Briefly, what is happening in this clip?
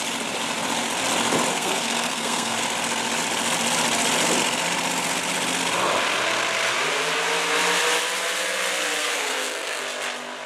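Two Top Dragster engines running loud at the starting line.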